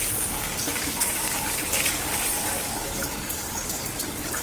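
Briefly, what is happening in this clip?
Steady trickling, running water.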